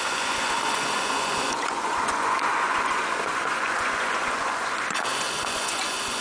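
A shoal of young saithe (sillocks) breaking the sea surface: scattered tiny plips and splashes like raindrops landing on water, over a steady wash.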